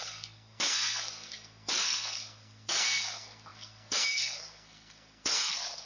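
Six shots from a Rock Island Armory 1911 pistol in 9mm, about a second apart, each ringing off as steel plates of a plate rack are hit and knocked down. The pistol fires every round without a stoppage.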